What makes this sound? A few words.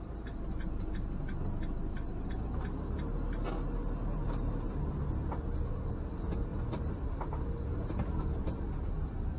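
turn signal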